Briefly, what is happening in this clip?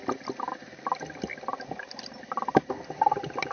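Water gurgling and sloshing around a camera held underwater.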